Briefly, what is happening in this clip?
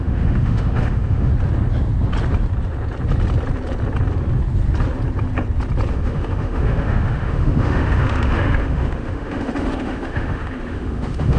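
Canyon Torque AL mountain bike ridden fast down a dirt and stone downhill trail: tyres rumbling and crunching over the ground, with constant clattering and rattling from the bike over bumps and rocks.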